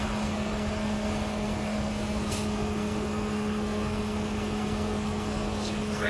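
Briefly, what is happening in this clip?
Semi-truck engine and road noise heard inside the cab while driving: a steady drone with a constant low hum.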